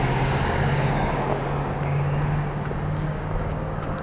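Steady low hum under an even haze of outdoor traffic noise.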